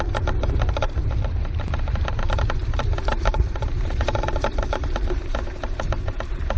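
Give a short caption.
Gravel crunching steadily as the dog team and its rig travel over a gravel road, a dense run of small clicks over a low rumble of wind on the microphone.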